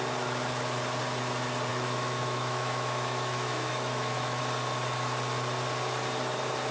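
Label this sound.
motorboat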